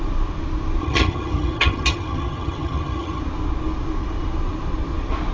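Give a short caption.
Circulation pump of a Laddomat 21 charging unit on a wood-boiler heating circuit, running with a steady hum.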